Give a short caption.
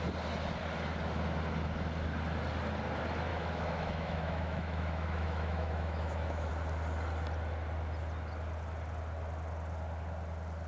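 Scania R500 timber truck's V8 diesel engine running with a deep, steady note as the truck drives by loaded with logs.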